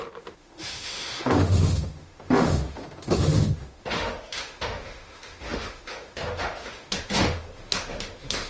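Irregular knocks and thumps of someone climbing a metal ladder and moving about on wooden loft framing. Heavy thuds come about one and a half to three and a half seconds in, then a run of lighter taps and clanks.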